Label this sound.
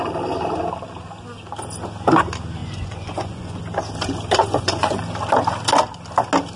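fuel pouring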